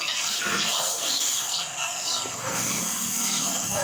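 Pigs grunting faintly in their pens, with a longer low grunt in the second half.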